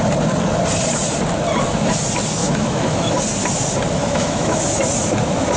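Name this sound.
steam locomotive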